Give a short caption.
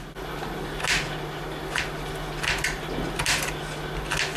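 Kitchen knife chopping banana stem into small pieces on a cutting board: about ten sharp taps of the blade meeting the board, unevenly spaced.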